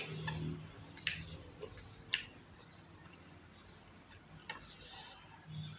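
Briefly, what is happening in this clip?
Fingers picking grilled fish and rice off a plate, making scattered small sharp ticks and clicks.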